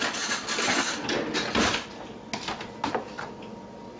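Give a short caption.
Eggs being cracked and handled at a plastic mixing bowl.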